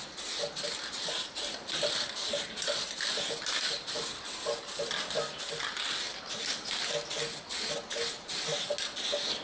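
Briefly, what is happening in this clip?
Aerosol spray-paint can spraying black paint: a steady hiss with a faint high whistle, and many small clicks throughout.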